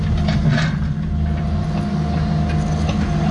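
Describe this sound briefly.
Cat 305.5E mini excavator's diesel engine running steadily under load.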